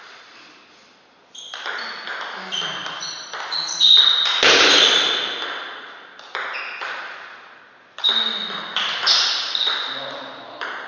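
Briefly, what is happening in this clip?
Table tennis rally: the ball clicking sharply off bats and table again and again, each hit ringing briefly and echoing in a large hall.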